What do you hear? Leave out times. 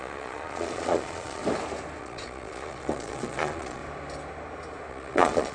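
Timberpro 840B forwarder running steadily.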